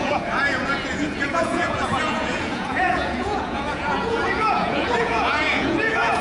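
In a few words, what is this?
chatter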